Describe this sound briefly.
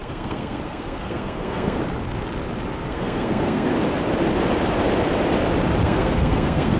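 Wind buffeting the microphone of a cyclist's on-board camera while riding in a bike race, a steady rumbling rush that gradually gets louder.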